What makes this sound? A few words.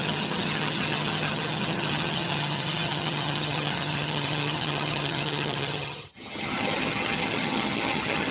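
band sawmill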